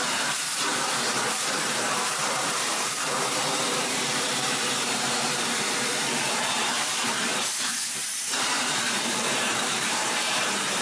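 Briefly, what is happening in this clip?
Vacuum cleaner running with its nozzle drawn over a basset hound's coat: a steady, airy hiss over a motor hum.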